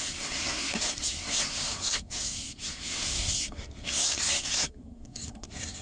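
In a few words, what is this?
paint applicator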